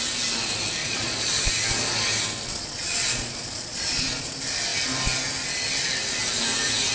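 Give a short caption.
Arc welding on a steel pipe: a steady, loud sizzling hiss with irregular crackle and scattered sharp pops as the arc burns and throws sparks.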